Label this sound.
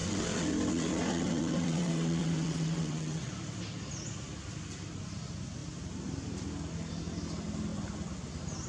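vehicle engine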